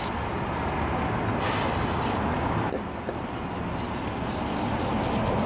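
Aerosol carburetor cleaner hissing in short sprays onto a small-engine carburetor, the longest about one and a half seconds in, then a toothbrush scrubbing the carburetor body near the end to loosen deposits.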